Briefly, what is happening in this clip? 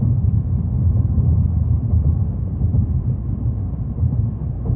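Inside a moving Nozomi Shinkansen: a steady low rumble of the train running on the track, with occasional short knocks.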